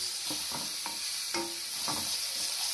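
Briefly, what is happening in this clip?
Chopped tomatoes, onion and spices sizzling in oil in a steel kadhai while a metal spoon stirs and scrapes the pan.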